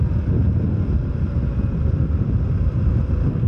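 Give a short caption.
Motorcycle engine running at a steady cruise while riding, its tone drifting slowly up and down with speed, over a heavy low rumble. Picked up by a phone microphone held close to the rider's mouth.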